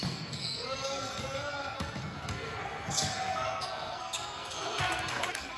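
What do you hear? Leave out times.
Basketball game sounds: a ball bouncing on a hardwood court, with players' voices.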